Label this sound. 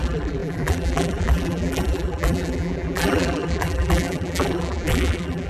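punches on pads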